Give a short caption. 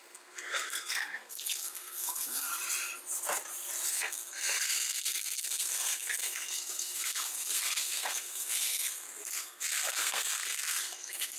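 Bubble wrap crinkling and rustling against a cardboard box as a wrapped computer is handled and pulled free.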